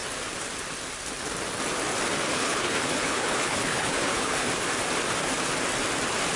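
Heavy rain from a hailstorm pouring down steadily, growing louder about one and a half seconds in and then holding.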